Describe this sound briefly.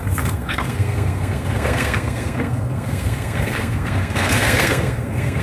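Low steady rumble of wind on the microphone.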